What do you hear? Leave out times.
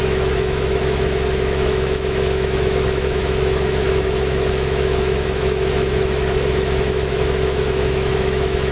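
Zanussi ZWF1421W washing machine running steadily, heard from inside its drum: a constant motor whine over a low hum that stays at one speed throughout.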